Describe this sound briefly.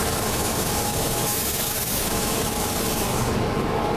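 Roll forging machine and its manipulator running steadily while forging a hot crankshaft blank.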